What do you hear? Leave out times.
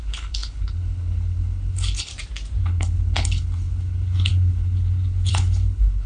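Thick slime squeezed from a plastic piping bag into a plastic bowl, making scattered small crackling pops and squishes in irregular clusters over a low rumble of handling.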